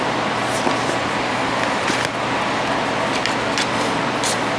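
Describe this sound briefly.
Hands handling a hard plastic watch box: a few light clicks and taps.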